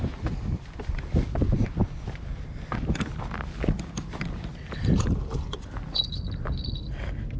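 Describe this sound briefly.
Wind buffeting the microphone in a steady low rumble, with many sharp knocks and scrapes of footsteps on loose riprap rocks.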